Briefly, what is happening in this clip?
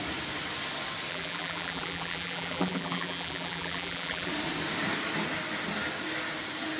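Automatic CNC circular-saw tube cutting machine running.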